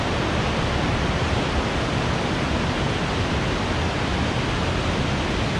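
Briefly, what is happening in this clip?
Steady rush of a waterfall and the rapids below it, water pouring over the rocks of a narrow gorge.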